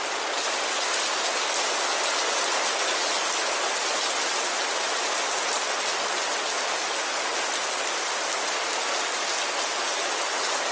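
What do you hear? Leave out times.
Steady rain falling: an even, unbroken hiss with no thunder or single drops standing out.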